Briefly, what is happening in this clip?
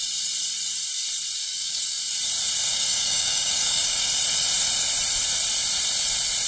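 Small saddle tank steam locomotive venting steam with a steady, loud hiss.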